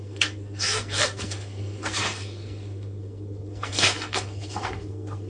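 Hands scraping and rubbing at crumbly, set concrete around the base of a sink mould: several short scrapes, over a faint low steady hum.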